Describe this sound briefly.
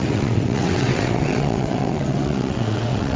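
City road traffic.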